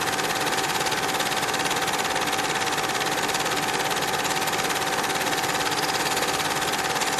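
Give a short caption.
Steady mechanical whirr with an even hiss and a constant whine, unchanging throughout.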